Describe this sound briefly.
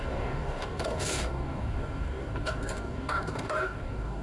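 Scattered light clicks and knocks from hands handling a mini bike's plastic fuel tank and cap, over a faint steady low hum.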